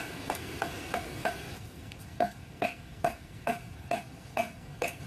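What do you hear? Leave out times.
Wood striking wood.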